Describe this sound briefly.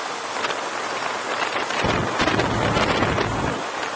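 Wind rushing over the microphone of a camera on a moving BMW adventure motorcycle, with the engine underneath.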